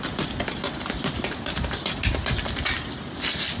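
Sneakers tapping quickly on a concrete sidewalk in fast ladder-drill footwork, several light, uneven footfalls a second that thin out about three seconds in.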